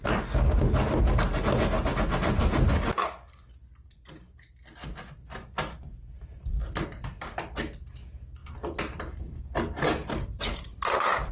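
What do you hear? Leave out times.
A Leatherman multi-tool blade cutting into wooden baseboard trim by hand.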